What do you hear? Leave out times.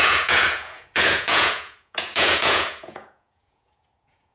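Wooden mallet tapping glued wooden drawer-slide supports into place in a frame.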